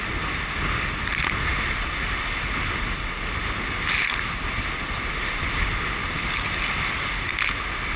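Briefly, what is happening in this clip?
Water rushing steadily along the hulls of a Hobie catamaran under sail, with gusts of wind buffeting the microphone. Now and then there is a short sharp slap.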